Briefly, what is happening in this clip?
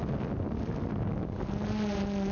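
DJI Phantom 2 quadcopter's electric motors and propellers humming steadily as heard from its onboard GoPro.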